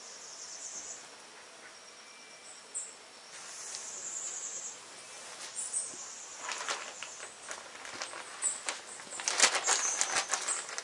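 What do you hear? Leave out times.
Tropical hillside ambience: a steady high insect buzz and short bird chirps. A few louder bursts of noise break in.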